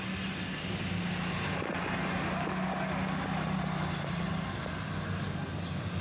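Steady low rumble of motor-vehicle engines, with a few faint clicks between about one and a half and four and a half seconds in.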